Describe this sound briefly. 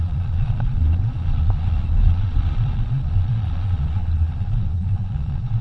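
Wind buffeting the microphone and water rushing along the hull of a racing yacht under sail, a steady low rumble with a hiss of spray over it. A few faint ticks come through now and then.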